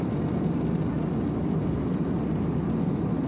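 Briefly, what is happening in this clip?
Airliner cabin noise in cruise flight: the steady, low rumble of engines and rushing air heard from inside the cabin, even and unchanging.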